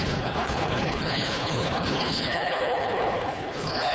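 Basketball game in a gymnasium: a steady mix of crowd noise and voices, with a ball bouncing on the court.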